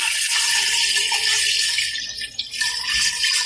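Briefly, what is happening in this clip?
Water poured in a steady stream into a metal pot over pieces of beef trotters, splashing as the pot fills.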